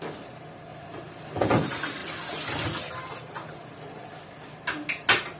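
Kitchen tap running into the sink as a plastic container is rinsed, the water loudest for a second or so about a third of the way in, then three sharp knocks close together near the end.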